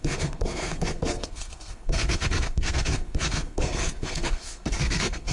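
Pen scratching across paper in quick, irregular strokes, the sound of handwriting, with a short pause about two seconds in.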